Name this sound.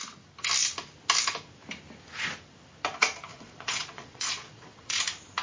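ratchet wrench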